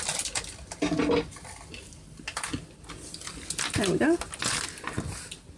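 Light handling sounds at a tabletop: a few soft rustles and small clicks as a paper towel is worked against a gingerbread house, with two short bits of voice, about a second in and about four seconds in.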